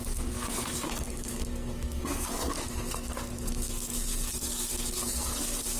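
Plastic bag wrapping crinkling and rustling, with cardboard scuffs and a few small clicks and knocks, as a boxed computer speaker is pulled out and handled.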